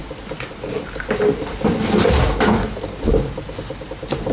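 A few knocks and clatters of objects being picked up and set down, the loudest a little over two seconds in.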